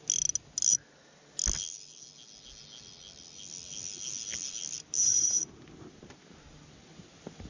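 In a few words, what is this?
fishing reel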